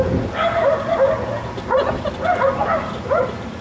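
A series of short pitched animal calls, several in quick succession and each bending in pitch.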